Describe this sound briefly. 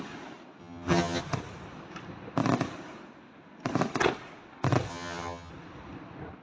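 Aerial firework shells bursting one after another, each sharp bang trailed by a long echo.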